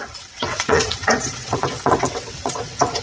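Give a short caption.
Chopped garlic sizzling in hot oil in a frying pan while a spatula stirs and scrapes it, the garlic being sautéed to brown.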